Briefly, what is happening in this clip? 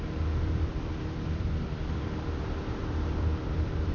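Honda BF15 four-stroke outboard motor pushing an inflatable boat at speed: a steady low drone under a constant rush of wind and water.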